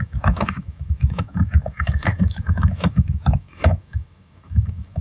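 Typing on a computer keyboard: a quick, dense run of key clicks, the loudest about three and a half seconds in, after which it slows to a few scattered keystrokes.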